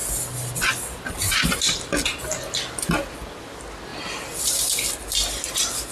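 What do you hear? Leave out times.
Maggi noodles being eaten: cutlery clinking and scraping on plates in irregular clicks, with wet slurping and chewing hisses between.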